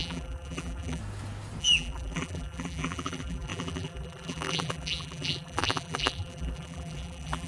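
Outdoor ambience with a low steady hum, a single short high chirp that drops slightly in pitch about two seconds in, and a run of sharp clicks around the middle.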